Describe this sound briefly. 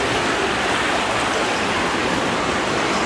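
Steady rush of running water from an underground cave stream, an even noise with no breaks.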